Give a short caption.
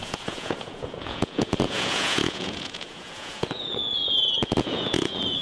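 Katan Cowboy Fan firework battery firing: a rapid string of launch thumps and bursts with crackle.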